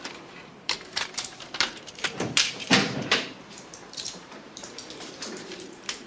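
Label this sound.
handbag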